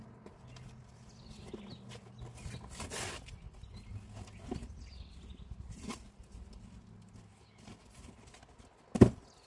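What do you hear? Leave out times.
Cardboard boxes being handled, pulled open and flattened.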